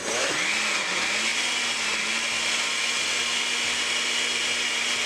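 Electric blender switched on just after the start, its motor speeding up over the first second or so and then running steadily. It is blending a liquid cheesecake batter of milk, cream cheese and eggs.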